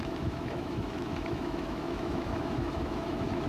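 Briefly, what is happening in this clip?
Strong wind buffeting a camcorder's built-in microphone: a steady rushing with irregular low thumps from the gusts, over a constant low hum.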